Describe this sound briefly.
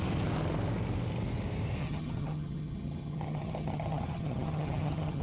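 Large cruiser and touring motorcycles riding slowly past one after another, their engines loud throughout.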